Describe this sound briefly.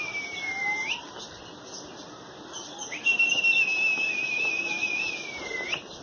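A person whistling four long, high held notes, each ending in a quick upward or downward flick: a pigeon keeper's whistle to his flock in flight.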